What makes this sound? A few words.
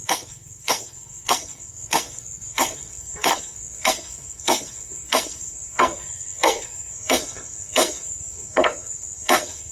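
hand tool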